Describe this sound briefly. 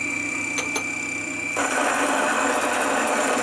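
Olympia Moca SD coffee grinder, its 64 mm Ditting burrs set just off burr touch, grinding coffee.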